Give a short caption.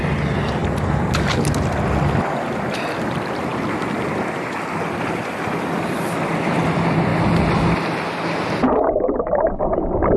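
Wind and water sloshing around a fishing kayak, with a steady low hum.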